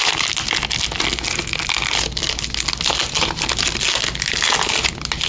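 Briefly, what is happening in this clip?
A plastic trading-card pack wrapper being torn open and crinkled.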